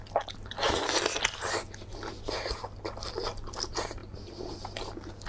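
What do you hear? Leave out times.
Close-miked biting and chewing of meat off a sauced beef bone, with the meat pulled apart by gloved hands: many irregular short clicks and noisy stretches. A steady low hum lies underneath.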